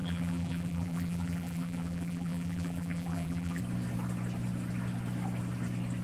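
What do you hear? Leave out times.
Saltwater aquarium's pump and water circulation running with a steady low hum and a trickling wash of water.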